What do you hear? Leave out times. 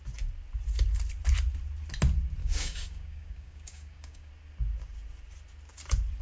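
Pokémon booster pack foil wrappers crinkling and tearing in short, irregular bursts as packs are handled and opened, with dull bumps as packs and cards are set down on the desk.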